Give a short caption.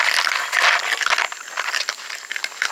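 Two young raccoons eating dry kibble: irregular crisp crunches and small clicks of pellets being chewed and picked from the bowls.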